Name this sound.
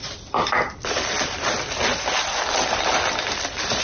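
packaging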